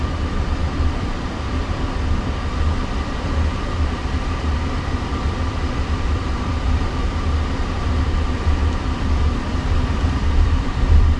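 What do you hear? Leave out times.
Road and tyre rumble inside the cabin of a Jaguar I-PACE electric car driving on city streets.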